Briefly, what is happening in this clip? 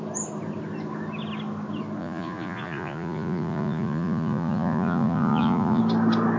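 Birds calling and chirping in coastal bushland.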